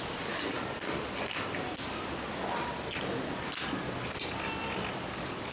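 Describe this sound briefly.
Close-miked eating.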